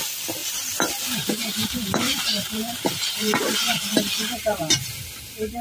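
Pork curry sizzling in a pan as it is stirred, with irregular sharp knocks and scrapes of the stirring utensil against the pan about once a second.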